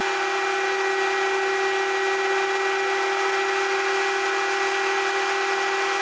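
AMD stock CPU cooler fan running at full speed under full CPU load: a faint, steady hum with a few fixed whining tones that sets in abruptly just after the start.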